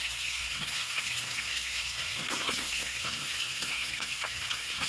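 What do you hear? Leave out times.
Steady crackling sizzle of food cooking on a grill, with scattered small clicks over it.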